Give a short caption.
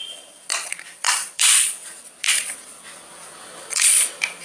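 The plastic back cover of a Lava Spark i7 keypad phone snapping into place: about fifteen sharp plastic clicks at uneven intervals as the cover's clips are pressed home around its edges.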